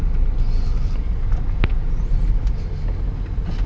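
A 2008 Toyota Vios running, a steady low rumble, with one sharp click a little under two seconds in.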